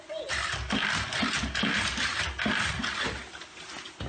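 NAO humanoid robot walking a few steps: its feet tap on the floor with each step over the whir of its joint motors. This starts about half a second in.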